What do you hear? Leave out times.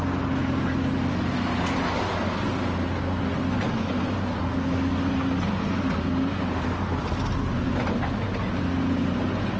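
Caterpillar 330C LN crawler excavator's diesel engine running steadily under hydraulic load as the bucket digs into roadside soil, its pitch shifting as the load changes.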